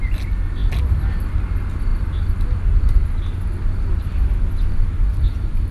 南濱公園, Hualien City - at Waterfront Park
Birdsong, Morning at Waterfront Park, Morning people are walking and jogging
Binaural recordings